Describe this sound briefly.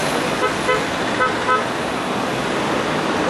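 A vehicle horn tooting four short times in two quick pairs over steady street traffic noise.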